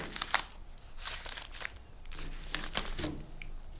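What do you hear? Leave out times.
An envelope being torn open and handled, with paper rustling as a card is slid out.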